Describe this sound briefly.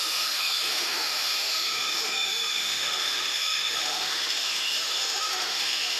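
Handheld angle grinder with an abrasive cut-off disc cutting through a steel bar, a loud steady high-pitched grinding.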